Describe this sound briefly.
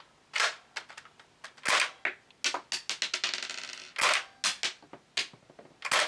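Tokyo Marui Walther MPL gas blowback airsoft submachine gun firing with its cartridge-ejecting action cycling. First come separate single shots and a short quick burst.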